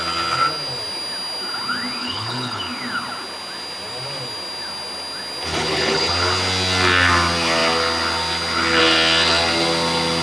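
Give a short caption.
A 48 V, 400 W DC spindle motor on a small CNC router running at about 5,000 RPM under PWM speed control, a steady hum with a thin high whine from the 5 kHz drive signal.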